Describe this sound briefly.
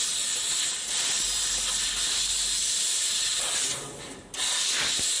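Laser tube-cutting machine (2 kW) cutting 1 mm stainless steel square tube.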